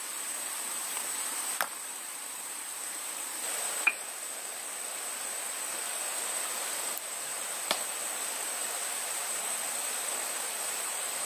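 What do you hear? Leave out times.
Stones knocking together in sharp single clacks, about half a dozen spread out, as rocks are set and stacked into a hearth. Under them runs a steady rush of flowing water, with a thin high insect whine.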